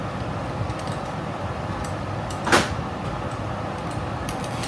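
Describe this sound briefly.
Small clicks and taps from handling a racing-drone frame and its wires on a work mat.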